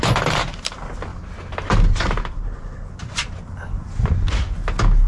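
Irregular knocks, clicks and clatter of hand tools and metal racking parts being handled, with two louder clanks, one just after the start and one about two seconds in. No power tool is running.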